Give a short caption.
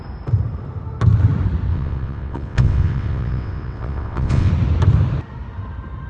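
Basketballs bouncing on a hardwood gym floor: sharp thuds at irregular spacing that ring out in a large hall. There are a few short high squeaks and several longer noisy stretches between the bounces.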